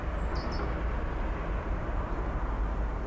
maribor hillside panorama
the sounds of a city under construction reverberate around the valley and are recorded from the top of one of the hills that overlook it
22 November, ~12:00